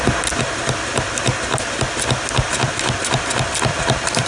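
Paint marker's valve nib pressed up and down against paper, giving rapid faint clicks, several a second: the marker is being primed until the paint starts to flow.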